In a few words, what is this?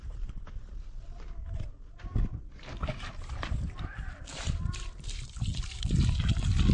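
pouring water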